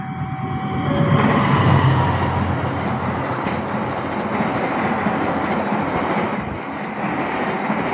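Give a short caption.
A level-crossing warning alarm sounds its two alternating tones.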